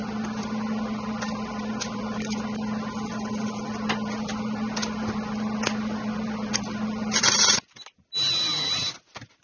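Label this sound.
electric motor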